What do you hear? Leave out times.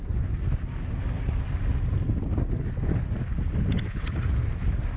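Wind buffeting the microphone while cycling at speed, a steady low rumble.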